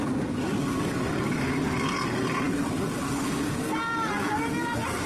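Two-stroke freestyle personal watercraft engine running hard, its note wavering up and down as the craft spins in tight circles, with water spray and other watercraft engines behind it. A voice comes in about four seconds in.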